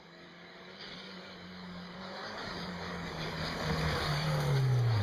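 Peugeot 207 rally car's engine approaching at speed and growing steadily louder, its note stepping through gear changes. It is loudest about five seconds in as it passes, then the pitch drops sharply.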